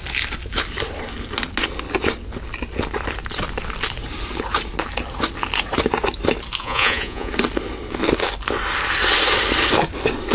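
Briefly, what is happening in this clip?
Close-up crunching and chewing of crispy fried food: repeated crackling bites and chews.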